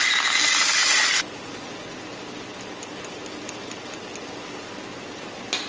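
Electric gravity-fed salt and pepper grinder whirring over the pan for about a second and a half, grinding seasoning onto browning ground beef. It stops abruptly, leaving a low, steady hiss of the meat cooking, and a single sharp knock comes near the end.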